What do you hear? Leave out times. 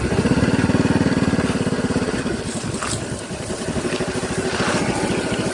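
Motorcycle engine running at low speed.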